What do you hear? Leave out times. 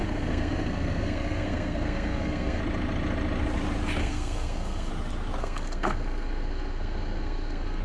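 Hyundai Avante's engine idling steadily, with a few faint clicks.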